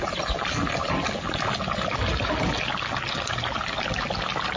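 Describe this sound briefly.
A large pot of water at a rolling boil over a wood fire, bubbling and hissing with a dense patter of small pops.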